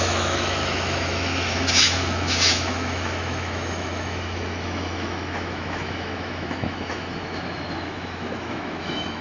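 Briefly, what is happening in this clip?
VIA Rail passenger train passing.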